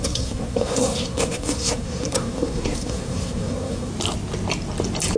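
Close-miked chewing and biting of a lavash pie: soft crunches and wet mouth sounds, with a louder mouth sound near the end.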